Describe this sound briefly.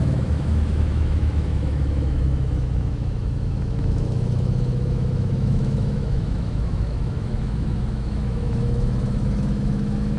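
A vehicle's engine and road noise while driving through traffic: a steady low rumble, with the engine's pitch rising and falling as it speeds up and slows.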